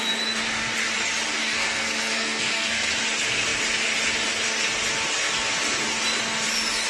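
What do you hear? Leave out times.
Hydraulic cardboard baler machinery running: a steady whirring machine noise with a constant hum.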